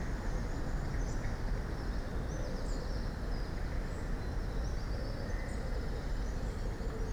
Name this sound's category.
Soundscapes > Nature